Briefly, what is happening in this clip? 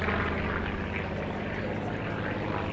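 Hawker Hurricane Mk I's Rolls-Royce Merlin V12 piston engine running at display power as the fighter climbs through an aerobatic manoeuvre overhead. It is a steady propeller-aircraft engine note that gradually gets quieter.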